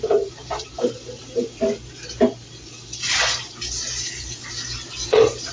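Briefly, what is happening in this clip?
Kitchen counter handling sounds.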